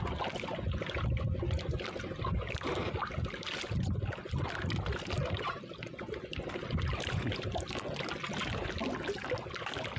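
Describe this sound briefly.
Sea water lapping and sloshing against the hull of a small boat, in uneven surges.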